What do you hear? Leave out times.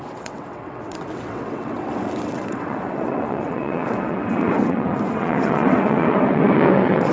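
An aircraft passing overhead.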